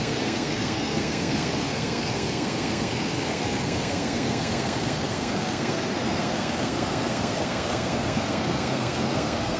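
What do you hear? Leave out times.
Steady rush of a waterfall and river water.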